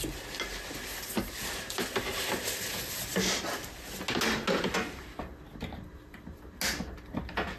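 Handling noise while the motor's power cord is being plugged in: light rustling with scattered clicks and small knocks. The sharpest clicks come a little past halfway and near the end.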